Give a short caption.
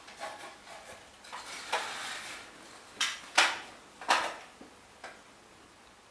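A cat tussling with a plush cow toy on a tiled floor: a string of short knocks and scrapes as the toy's hard boots and the cat's paws hit and drag across the tiles.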